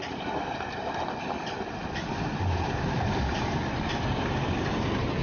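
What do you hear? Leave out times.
Toyota Hilux pickup driving slowly through deep mud ruts.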